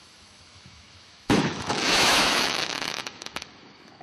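Firework rocket bursting overhead with a sudden loud bang about one and a half seconds in, followed by about two seconds of crackling hiss that ends in a few sharp pops.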